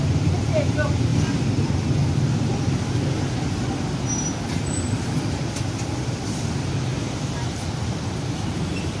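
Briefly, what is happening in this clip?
Steady traffic noise from cars and motorcycles on a busy city road, mixed with the voices of people talking nearby.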